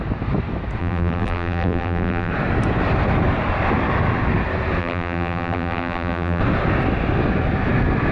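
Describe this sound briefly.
Airbus A350-1000's Rolls-Royce Trent XWB turbofans running at taxi power as the airliner rolls past, a steady jet engine noise with a hiss on top.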